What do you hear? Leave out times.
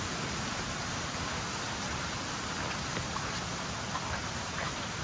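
Steady rushing of water from the waterfall, an even hiss with no rhythm.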